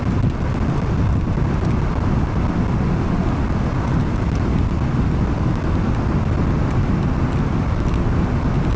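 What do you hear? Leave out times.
Steady low road noise and engine drone inside the cabin of a moving car.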